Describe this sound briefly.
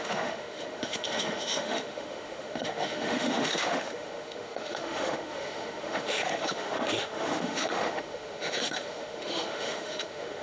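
River stones and gravel being shifted by hand, scraping and clinking against each other in irregular bursts, with a few sharper knocks of stone on stone.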